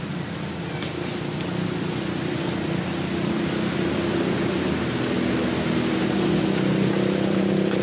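A motor engine running with a steady low hum, getting gradually louder. A couple of faint sharp clicks sound over it.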